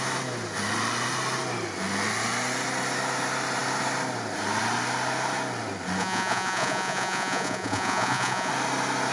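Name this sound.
engine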